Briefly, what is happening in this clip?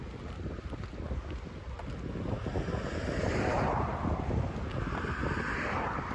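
Wind buffeting the microphone with a steady low rumble, over small waves washing onto the lake's gravel shore.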